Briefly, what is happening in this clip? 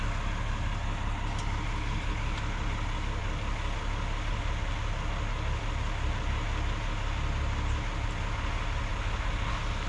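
An engine idling steadily.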